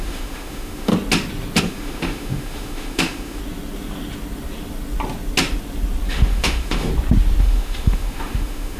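Scattered sharp clicks and knocks of wood being handled at a wooden door, about half a dozen spread out, with a few low thumps about six to seven seconds in.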